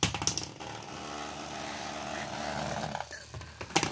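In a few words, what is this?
back massager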